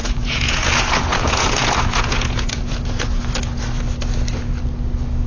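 Thin Bible pages rustling and crinkling as they are leafed through, densest in the first two seconds and then thinning to a few scattered page ticks.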